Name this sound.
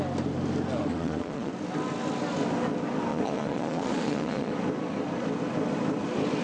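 car engine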